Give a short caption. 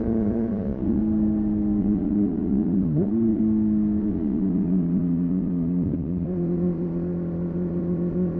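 Kawasaki Z900's inline-four engine through an Akrapovic carbon full exhaust system, pulling under load with its pitch slowly climbing.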